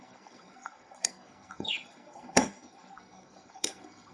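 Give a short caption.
Fiber-optic cleaver being worked to cleave a bared optical fiber: about five sharp clicks and snaps.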